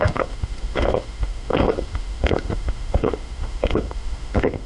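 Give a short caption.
A person gulping a strawberry fruit drink from a glass mug, close-miked.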